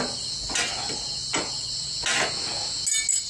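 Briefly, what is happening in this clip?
Scattered metallic clinks and taps of spanners working on a Honda Wave 100's rear axle and brake hardware.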